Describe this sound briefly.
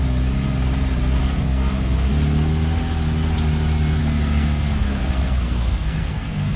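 Off-road vehicle's engine pulling hard in low-range gear through deep, rough ruts.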